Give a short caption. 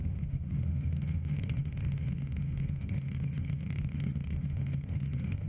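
Steady, loud low rumble of wind buffeting the microphone of a camera on a road bicycle moving at race speed, mixed with road and tyre noise.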